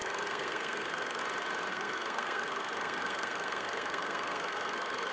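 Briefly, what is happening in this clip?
Old film projector running steadily.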